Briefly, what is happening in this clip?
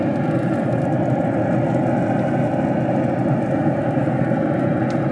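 Traeger pellet grill's fan and fire running: a steady whooshing rumble with a faint steady hum under it.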